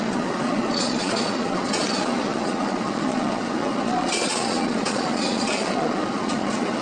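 Kittens scuffling around a wicker basket on a tile floor: a few scattered light clicks and rattles, the sharpest about halfway through, over a steady low hum.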